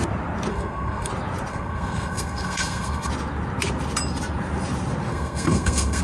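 Stainless steel aftermarket muffler being handled and pushed up into place under the car, with a few faint knocks and one sharp metal clunk near the end.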